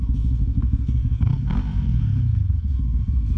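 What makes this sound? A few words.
ATV engine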